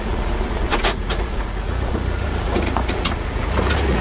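Rock-crawling pickup's engine running low and steady as the truck creeps over rock, with a few sharp knocks and scrapes about a second in and again past three seconds.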